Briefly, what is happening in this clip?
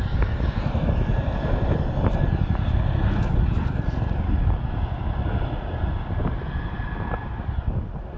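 CH-47 Chinook helicopter running, with a steady turbine whine and rotor rumble, mixed with wind buffeting the microphone.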